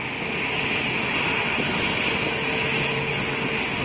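Jet airliner engines running steadily: a continuous hiss with a faint whine, holding level without rising or falling.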